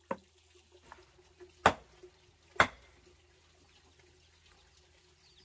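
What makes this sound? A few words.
wood knocking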